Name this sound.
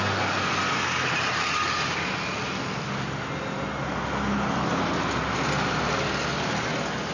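traffic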